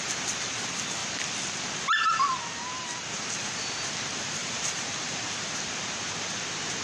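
A young Samoyed gives one short, high whine about two seconds in. It jumps up sharply, then trails off in a thin falling tone, over a steady hiss.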